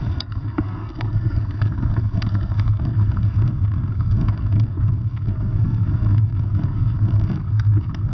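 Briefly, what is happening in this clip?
Mountain bike riding over a rough dirt trail: a loud, steady rumble of tyres and wind on the camera's microphone, with scattered knocks and rattles as the bike hits bumps.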